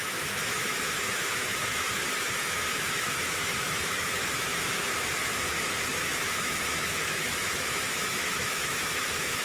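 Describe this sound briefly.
Small waterfall, thin streams of water falling down a rock face: a steady, unbroken rush of falling and splashing water.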